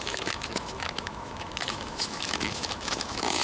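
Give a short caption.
Scotch egg's food packaging crinkling and crackling as it is handled, in irregular clicks and rustles.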